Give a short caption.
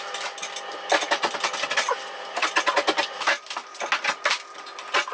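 Hand work on a plasterboard and stud-wall job.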